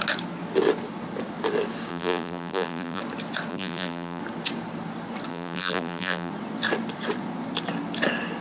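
Takis rolled tortilla chips being bitten and chewed close to the microphone: irregular crisp crunches, loudest near the start and about five and a half seconds in.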